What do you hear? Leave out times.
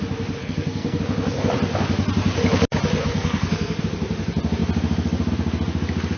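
An engine running at idle: a steady, rapid low putter throughout.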